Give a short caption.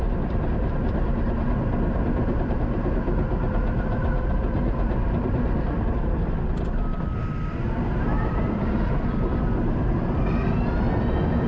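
Caterpillar crawler dozer's diesel engine running steadily under load while the machine pushes dirt and snow with its blade, heard from inside the cab.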